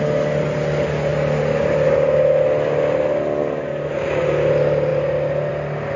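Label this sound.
vehicle engine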